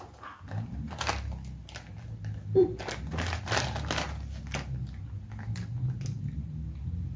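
Plastic wrapper of a Swedish Fish mini candy pack crinkling and tearing as it is pulled open by hand, a burst of sharp crackles in the first half that thins out afterwards.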